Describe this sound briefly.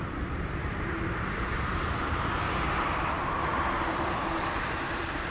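Boeing 787-9 airliner's jet engines running at taxi power, a steady rumble and hiss with a constant hum.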